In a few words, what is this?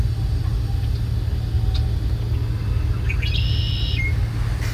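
bird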